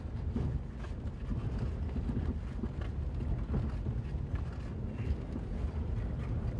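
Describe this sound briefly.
Car cabin noise while driving over a rough dirt mountain track: a steady low rumble of engine, tyres and suspension heard from inside the vehicle.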